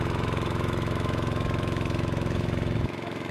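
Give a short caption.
Single-cylinder diesel engine of a Kubota RT155 walking tractor running steadily under load as it hauls a loaded trailer through deep mud.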